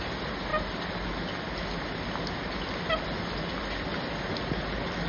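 Steady rain falling, with three short honk-like bird calls: about half a second in, a little past halfway, and near the end.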